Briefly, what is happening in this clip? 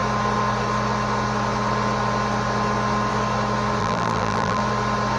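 Steady background hum made of several constant tones over a faint hiss, with a couple of faint ticks.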